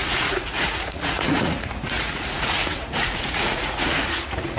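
A full cardboard box of fruit handled and set down onto a metal wheelbarrow: a handful of knocks and rustles, the loudest about one and a half seconds in.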